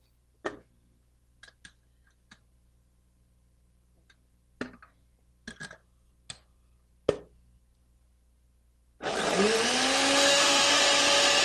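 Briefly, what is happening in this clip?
A few light clicks and taps.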